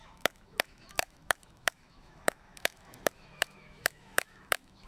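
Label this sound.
hammer on eggshell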